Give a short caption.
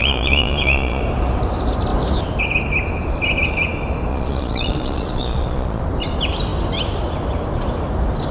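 Several forest birds calling and singing: short chirps, quick trills and falling whistled notes in clusters, over a steady low background noise.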